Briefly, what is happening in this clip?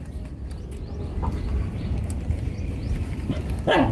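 A dog barking off and on.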